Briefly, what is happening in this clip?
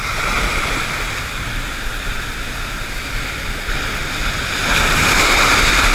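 Ocean surf washing around a wader, with wind rumbling on the microphone.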